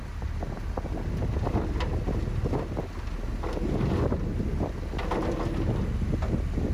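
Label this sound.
dump truck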